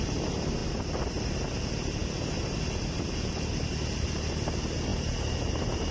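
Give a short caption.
Honda motorcycle engine running steadily at cruising speed, with wind noise on the microphone.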